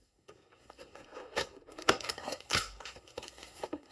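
Cardboard box of a diamond painting kit being opened by hand: scraping and rustling of cardboard and plastic wrap, with several sharp clicks partway through.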